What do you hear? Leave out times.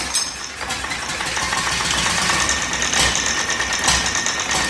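1923 Petter M 'Little Pet' 1.5 hp stationary engine being hand-cranked: a few clicks.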